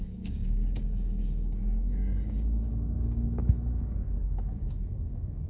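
Car cabin rumble of engine and road while driving, steady and low, with the engine note rising a little near the middle. A single short knock a little past the middle.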